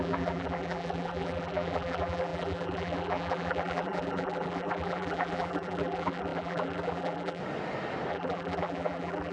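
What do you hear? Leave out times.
Class 55 Deltic diesel-electric locomotive, its twin Napier Deltic two-stroke engines working, approaching and passing with a train of coaches.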